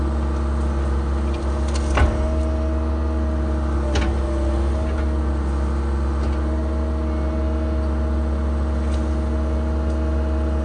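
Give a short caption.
Cat 306 excavator's diesel engine running steadily, heard from inside the cab as the hydraulics work the boom and bucket.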